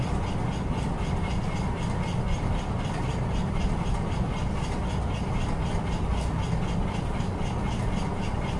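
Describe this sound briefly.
Steady low hum and hiss of room noise.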